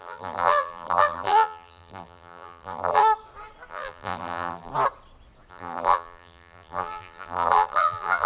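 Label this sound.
goose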